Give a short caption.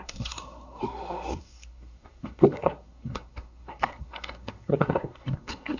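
Close-miked eating of a soft, powdered bread bun.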